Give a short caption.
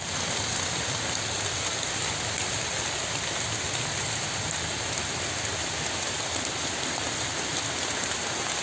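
Steady rain falling, with scattered single drops ticking.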